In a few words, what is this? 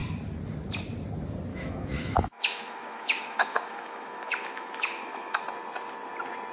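otter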